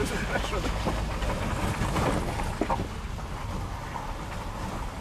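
Inside a car's cabin, a steady low rumble of the engine and tyres as it drives over a rutted lane of packed snow and slush, with a few short knocks from bumps around the middle.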